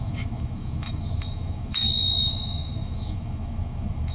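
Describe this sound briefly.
American Silver Eagle coins being pinged.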